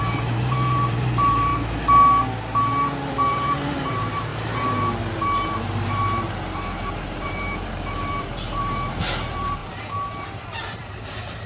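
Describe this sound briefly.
Heavy construction vehicle's diesel engine running.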